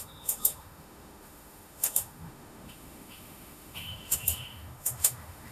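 Computer mouse clicking: five quick pairs of sharp clicks spread over a few seconds.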